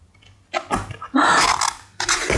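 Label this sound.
pastel drawing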